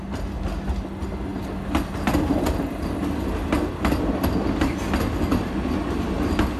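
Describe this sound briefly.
Vande Bharat Express electric multiple-unit train passing close by, its wheels clicking rapidly and steadily over the rail joints over a continuous rumble and a steady hum.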